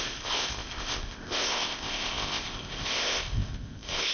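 Footsteps crunching and rustling through dry fallen leaves and brush, in uneven bursts about a second apart, with a sharper, louder crunch near the end.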